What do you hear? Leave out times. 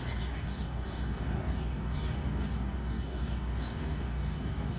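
Steady whine and hiss of background construction machinery.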